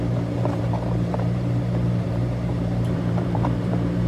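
A steady low hum, as from a running household appliance or fan, with a few faint light clicks from small objects being handled.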